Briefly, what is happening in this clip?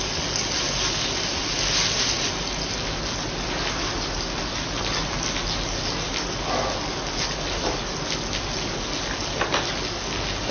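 Beef and vegetables sizzling on paper in a small ceramic tabletop grill over a burner flame: a steady hiss with faint scattered pops.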